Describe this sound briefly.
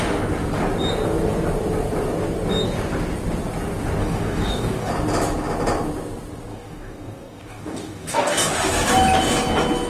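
Fujitec traction elevator cab running.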